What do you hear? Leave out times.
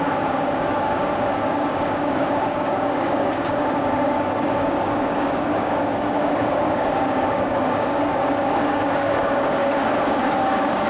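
EF64 electric locomotive and its train departing.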